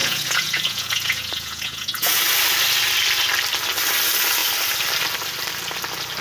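Hot oil sizzling and spitting in a wide metal wok. About two seconds in it turns suddenly into a louder, fuller frying hiss as chopped ingredients are tipped into the oil, then it carries on steadily.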